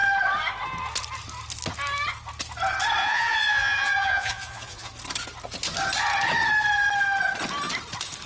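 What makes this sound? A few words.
rooster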